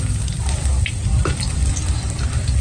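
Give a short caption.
Beetles frying in hot oil in a wok, sizzling steadily while a metal ladle stirs them.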